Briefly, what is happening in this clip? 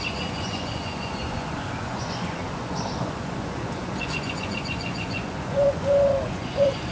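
Birds singing outdoors.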